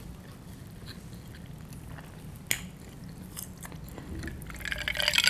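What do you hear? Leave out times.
Close-miked chewing of food: scattered soft clicks.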